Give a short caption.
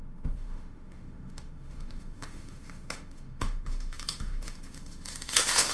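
Plastic wrapper of a 2020-21 Upper Deck Extended hockey card pack crinkling and tearing as the pack is handled and opened, with scattered light clicks and taps of cards.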